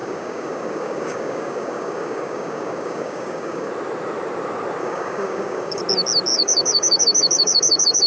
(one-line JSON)
{"title": "Timberline (Brewers) Sparrow", "date": "2011-07-03 10:35:00", "description": "Timberline Sparrow in the Krumholz just off the Scenic Point Trail", "latitude": "48.48", "longitude": "-113.34", "altitude": "1872", "timezone": "America/Denver"}